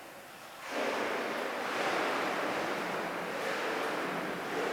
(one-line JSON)
{"title": "Audun-le-Tiche, France - Flooded tunnel", "date": "2015-10-24 07:40:00", "description": "Exploring a flooded tunnel. We are trying to reach another district, but it's impossible because it's totally flooded.", "latitude": "49.45", "longitude": "5.95", "altitude": "407", "timezone": "Europe/Paris"}